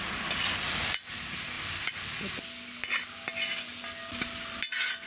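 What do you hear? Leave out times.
Masala paste with curry leaves sizzling steadily in oil in a wide aluminium pan.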